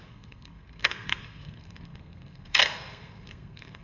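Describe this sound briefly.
Clear plastic sheeting crinkling and crackling in irregular sharp snaps as it is handled and wrapped around a wide paintbrush.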